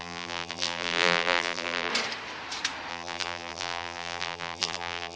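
Steady hiss of rain outdoors, with scattered sharp clicks and knocks throughout and a louder swell of noise about a second in.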